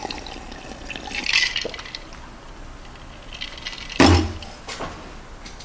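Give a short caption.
Sipping from a glass of iced drink.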